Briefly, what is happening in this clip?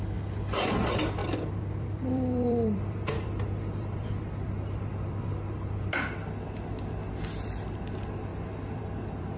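Handling sounds as a bowl of noodles is lifted out of a vending machine's delivery slot and set on a table: scattered clicks and knocks and one rustling burst.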